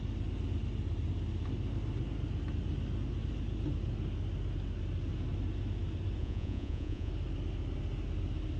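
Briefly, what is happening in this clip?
Truck's diesel engine running as the truck moves slowly over rough, muddy ground, heard from inside the cab.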